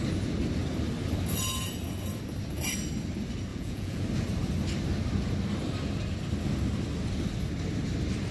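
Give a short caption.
Freight train boxcars rolling past over jointed track.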